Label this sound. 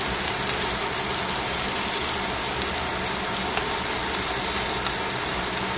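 sizzling fish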